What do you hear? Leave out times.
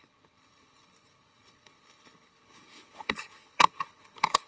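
Fishing tackle being handled while a hook leader is swapped for a lighter hook: a run of sharp clicks and knocks.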